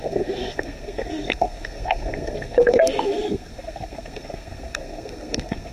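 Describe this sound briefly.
Water gurgling and sloshing.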